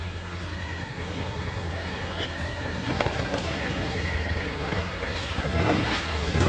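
Sport ATV engine running under load on a steep, muddy off-road climb, a steady low rumble that grows louder and rougher over the last second or two as the rider gives it throttle.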